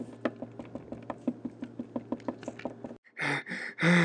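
Rubber eraser scrubbed rapidly back and forth against a wooden desk, about six short strokes a second. Near the end it stops and a person lets out two loud vocal bursts.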